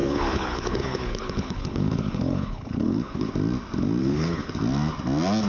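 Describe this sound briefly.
Dirt bike engine revving up and down under the throttle as it is ridden over rough trail.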